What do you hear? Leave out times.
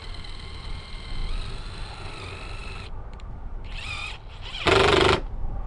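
Cordless drill/driver driving a screw down through an asphalt roof shingle.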